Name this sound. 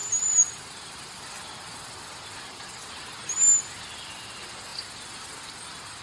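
cedar waxwing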